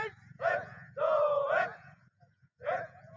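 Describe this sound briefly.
Marching drill cadence.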